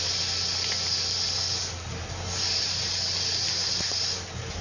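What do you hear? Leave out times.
CNC lathe turning a metal shaft.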